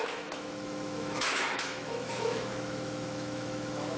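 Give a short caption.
Sheet-metal V-cutting machine running with a steady hum, over which come many sharp metallic clicks and knocks and a few longer noisy bursts.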